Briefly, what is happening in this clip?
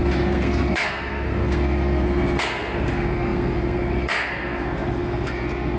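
Hammer blows on steel driving connecting pins into lattice crane boom sections.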